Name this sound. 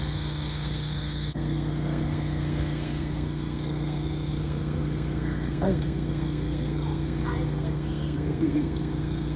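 grill sizzle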